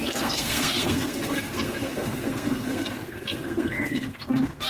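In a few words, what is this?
zebra finch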